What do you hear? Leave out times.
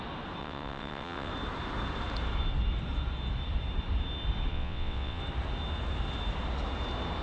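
Bombardier Global 6000 business jet's twin Rolls-Royce BR710 turbofans through a touch-and-go: a steady turbine whine over jet noise on approach, quieter while the jet rolls on the runway.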